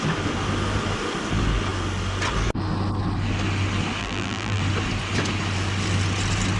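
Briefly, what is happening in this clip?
Diesel engine of a John Deere 310K backhoe loader running steadily.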